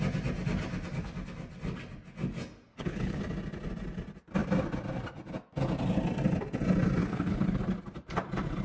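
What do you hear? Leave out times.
A saw cutting through drywall, rasping in long runs.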